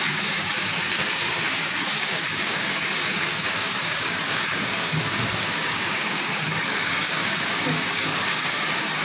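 Sliced onions frying in hot oil in a pan: a steady sizzle.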